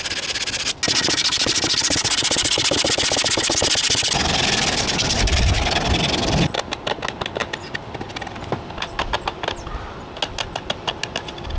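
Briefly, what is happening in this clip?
Old finish being scraped off turned wooden chair spindles by hand.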